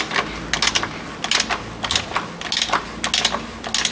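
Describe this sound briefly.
Socket ratchet clicking in short irregular runs as it screws down the oil filter housing cap.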